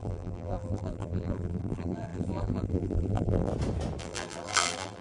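Wind buffeting the microphone aboard a moving boat, a dense low rumble with faint voices under it. About four and a half seconds in it gives way to plates clattering over a steady low hum inside the boat's cabin.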